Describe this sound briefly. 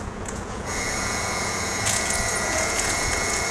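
A couple of sharp clicks.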